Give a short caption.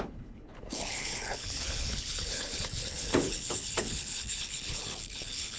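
Fly reel's click-and-pawl ratchet buzzing while a hooked fish is played on the line.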